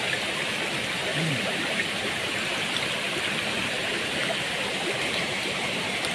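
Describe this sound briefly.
Shallow rocky mountain stream running steadily over stones, an even rushing of water, with a few faint brief clicks on top.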